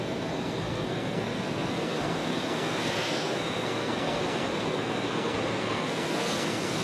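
Fire engine running steadily, a loud, even rumble with a faint high whine through it.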